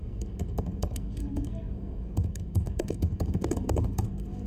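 Computer keyboard keystrokes: an uneven run of short clicks, thickest in a quick burst between about two and four seconds in, as a password is typed into a terminal.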